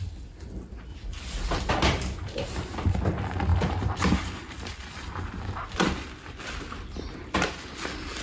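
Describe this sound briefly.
Hands squeezing soap-soaked sponges in a bowl of thick foam: soft squishing and crackling of suds, with a few sharp wet squelches and soapy water running off as a sponge is lifted.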